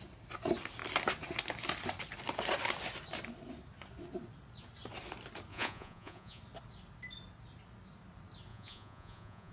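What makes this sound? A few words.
tissue paper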